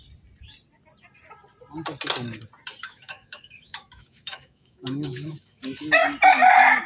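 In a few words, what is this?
rooster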